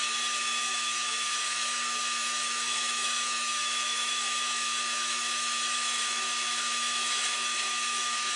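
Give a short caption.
A shop power tool running steadily with a constant hum and whine.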